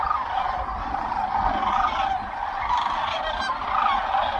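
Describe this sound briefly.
A large flock of sandhill cranes flying over, many birds calling at once in a dense, unbroken chorus.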